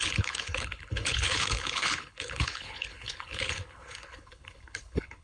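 Clear plastic candy packaging crinkling close to the microphone as a giant gummy worm is handled: dense, rapid crackling clicks for about two seconds, thinning to scattered clicks.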